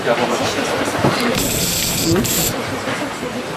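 Indistinct voices murmuring in a large hall, with a hiss lasting about a second, starting about one and a half seconds in.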